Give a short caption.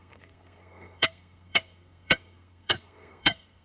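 Hammer driving a steel trap stake into the ground.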